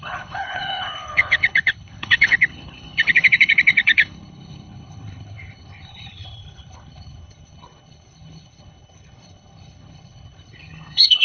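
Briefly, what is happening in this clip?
Sooty-headed bulbul calling in bouts of quick, bubbly chirps.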